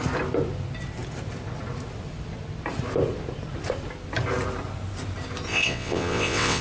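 Handling noise among the tractor's drivetrain parts: a few scattered light metallic clinks and knocks, the loudest near the end, followed by a brief rustle.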